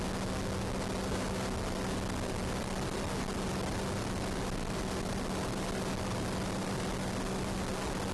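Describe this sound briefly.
Open-cockpit ultralight aircraft in flight: a steady engine drone under loud wind rush.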